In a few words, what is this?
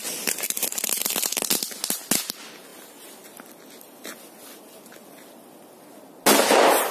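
firecracker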